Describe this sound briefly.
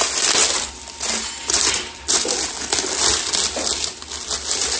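Plastic candy bags and wrappers crinkling and rustling as candy is handled and packed.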